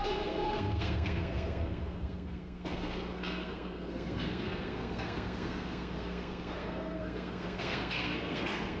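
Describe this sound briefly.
Indoor ice-rink arena ambience during a hockey game.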